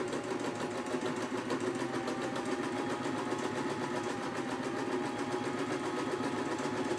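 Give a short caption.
Domestic electric sewing machine running at a steady speed, stitching a seam through folded fabric: a constant motor hum under a fast, even needle beat.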